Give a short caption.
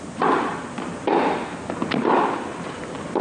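A tennis rally: about five sharp pops of the ball off racquet strings and off the court, with a short echo after each in a large indoor arena.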